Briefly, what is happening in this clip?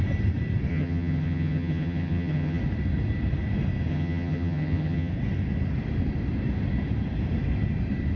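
Freight train cars rolling past close by, a mix of coil cars, open hoppers, a boxcar and tank cars, giving a steady heavy rumble of steel wheels on rail. A thin, steady high-pitched tone runs over the rumble.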